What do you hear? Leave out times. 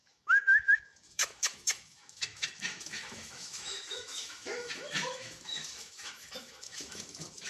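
Dogs playing rough, making barks, yips and whimpers in irregular bursts.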